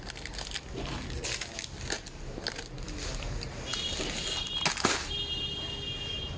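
Plastic biscuit wrappers crinkling and rustling as packets are handled, with a sharp knock about four and a half seconds in as a packet lands in a plastic shopping basket. A steady high-pitched tone sounds in the background from about three and a half seconds in.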